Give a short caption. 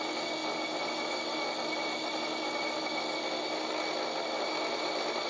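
Drill press running with a quarter-inch diamond core drill grinding into a glass bottle under water.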